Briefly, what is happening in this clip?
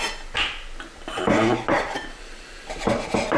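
Kitchen knife knocking and scraping against a bamboo cutting board while thin slices are cut from a salt-cured beef fillet: a series of short, sharp knocks at uneven intervals.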